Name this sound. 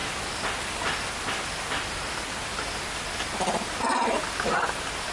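monkey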